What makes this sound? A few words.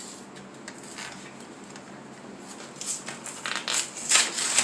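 foil wrapper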